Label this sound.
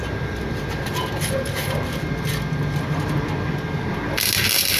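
welding arc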